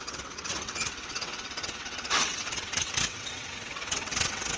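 Diesel tractor engine idling close by with a fast, hard clatter. Two or three sharper, louder knocks come a little past the middle.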